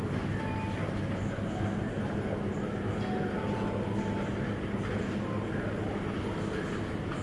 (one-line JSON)
{"title": "Centrum Handlowe Turzyn, Szczecin, Poland", "date": "2010-09-29 12:38:00", "description": "Ambiance inside supermarket.", "latitude": "53.43", "longitude": "14.53", "altitude": "17", "timezone": "Europe/Warsaw"}